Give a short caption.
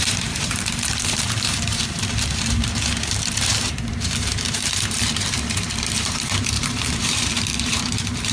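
Hands massaging the muscles of the neck of a person lying on a treatment table, rubbing against hair and the paper headrest cover in irregular soft crinkles and scratches, over a low steady hum.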